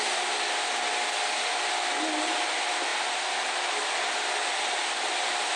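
Steady rushing noise with a faint hum, like an electric wall fan running in the room.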